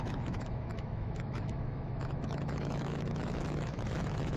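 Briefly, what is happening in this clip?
A car engine under hard track driving, heard from inside the cabin through an oversensitive microphone, so loud that it distorts.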